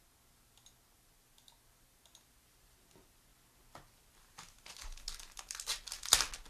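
A foil trading-card pack being torn open and its wrapper crinkled, starting about halfway through with a run of irregular rips and crackles. The loudest rips come near the end. Before that there are only a few faint clicks.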